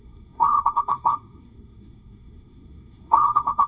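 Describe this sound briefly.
Zebra dove (perkutut) calling.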